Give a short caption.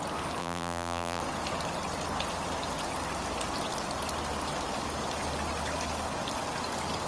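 Steady running, trickling water of a garden pond.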